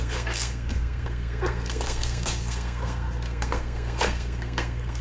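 Plastic shrink wrap crinkling and tearing and a cardboard trading-card blaster box being opened by hand: a string of short crackles and snaps, the sharpest about four seconds in, over a steady low hum.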